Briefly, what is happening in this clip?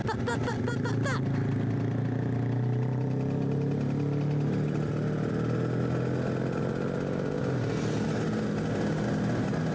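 Kawasaki Ninja RR 150's two-stroke single-cylinder engine running under way, heard from the rider's seat, its revs rising and falling as it rides.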